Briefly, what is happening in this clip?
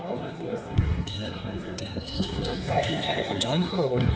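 A basketball bouncing on a sports hall floor amid players' shouts, the knocks ringing in the large hall.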